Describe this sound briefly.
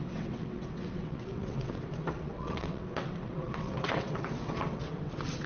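A sheet of paper being folded and creased by hand: soft rustling broken by sharp crinkles and taps as folds are pressed flat.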